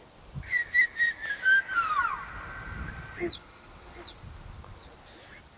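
Recorded attention-getting whistles played from a Marshall portable speaker: a run of short whistled notes sliding down in pitch, then higher swooping whistles with a held high note in the middle, and another rising swoop near the end.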